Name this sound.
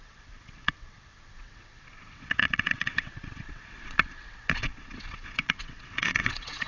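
footsteps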